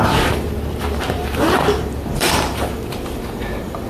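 Rustling handling sounds as things are picked up and moved, with a sharp click about two and a half seconds in.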